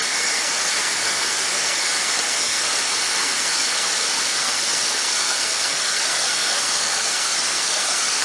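Steam hissing steadily from a narrow-gauge cogwheel steam locomotive standing at the platform, venting without any exhaust beat.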